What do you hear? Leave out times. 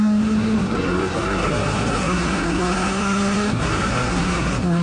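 Ford Falcon Trans Am race car's V8 engine heard from inside the cockpit at racing speed. Its pitch climbs hard under acceleration and drops at each gear change and under braking.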